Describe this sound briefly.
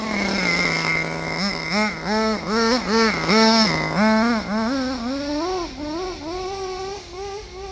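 Schumacher radio-controlled car's motor running with repeated bursts of throttle.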